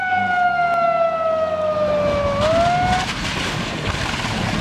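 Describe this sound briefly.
Mitsubishi rally car engine on a gravel stage.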